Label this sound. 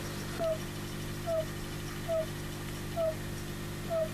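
chirp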